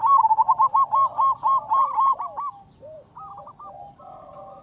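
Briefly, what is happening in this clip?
Zebra dove (perkutut) cooing.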